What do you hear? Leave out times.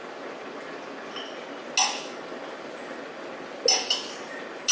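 Metal cutlery clinking against a plate and a cooking pot: four separate sharp clinks, each with a short ring.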